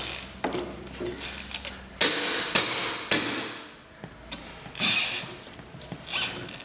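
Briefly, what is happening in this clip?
Pneumatic rivet gun setting long pop rivets into an aluminium skid plate: repeated short hissing strokes, each with a sharp snap as the rivet stem breaks off.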